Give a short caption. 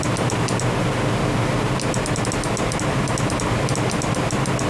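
Rapid clicking of computer keyboard typing, with brief pauses, over a steady electrical hum.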